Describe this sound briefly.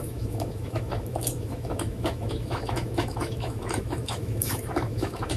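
A person chewing a mouthful of karaage (Japanese fried chicken) topped with mentaiko mayonnaise, close to the microphone: a steady run of small wet clicks and crunches of mouth and food.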